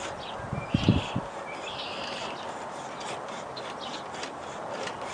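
Hand pruning saw cutting through a small tree trunk, with birds chirping around it. A few dull knocks come about a second in.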